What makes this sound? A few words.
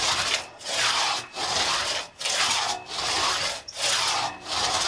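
crosscut saw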